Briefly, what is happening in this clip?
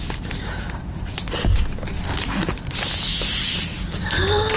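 A laptop and its cardboard packaging being handled: a few dull thumps as it is lifted and set down in the box, and a soft rustle as its protective wrap slides.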